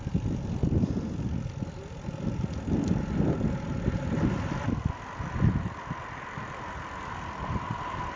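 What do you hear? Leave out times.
Racing bicycles passing on a road.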